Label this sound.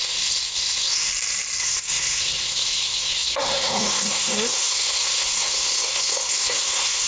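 frying fat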